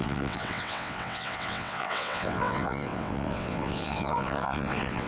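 A flock of bar-headed geese calling: a dense chatter of many small, high calls. About two and a half seconds in it changes abruptly to louder, lower honks from nearer birds, one every half second or so.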